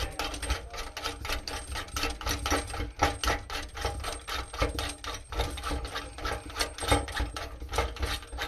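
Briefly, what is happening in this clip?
Small plastic and metal plumbing parts being handled and screwed together: a dense run of quick clicks, taps and rubbing.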